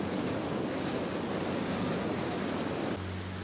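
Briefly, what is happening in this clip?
Wind buffeting the microphone over sloshing water, filmed from a boat on the sea.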